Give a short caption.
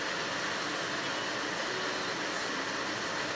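Steady idling hum with an even rushing noise, heard inside the cab of a parked vehicle.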